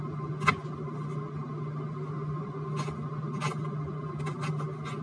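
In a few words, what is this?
knife chopping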